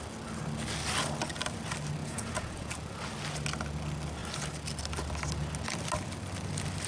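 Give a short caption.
Cord being wrapped and pulled tight around pine poles to lash a bushcraft sawhorse.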